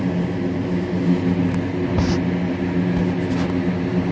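Steady low mechanical hum of an indoor appliance in a small room, with one faint brief noise about two seconds in.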